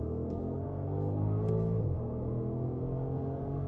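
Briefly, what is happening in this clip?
Audi SQ8's 4.0-litre twin-turbo petrol V8 accelerating hard through the gears. The engine note climbs and drops back at each upshift of the eight-speed Tiptronic automatic, four shifts in all. It is first heard from outside the car.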